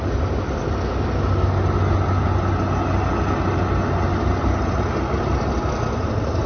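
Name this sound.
diesel locomotive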